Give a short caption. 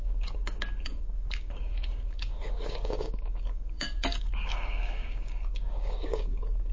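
A man eating creamy chicken kharcho soup close to the microphone: chewing and slurping off a spoon in irregular bursts.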